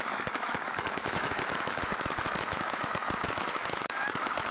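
A 1000-count string of firecrackers going off in a rapid, unbroken run of sharp bangs, many a second.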